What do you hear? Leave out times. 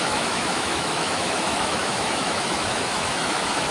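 Steady rushing of water from the Urach waterfall, cascading and tumbling over rocks in a fast, shallow stream.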